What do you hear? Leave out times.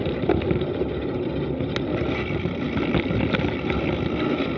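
Mountain bike rolling down a dirt road: steady tyre rumble on the dirt and wind on the camera microphone, with frequent small rattles and clicks from the bike.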